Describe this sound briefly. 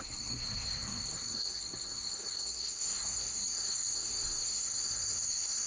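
A dense, steady chorus of summer insects: an unbroken high-pitched shrill drone.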